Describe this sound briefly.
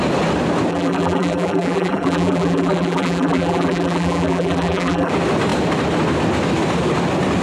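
Mixed freight train rolling across a steel truss bridge.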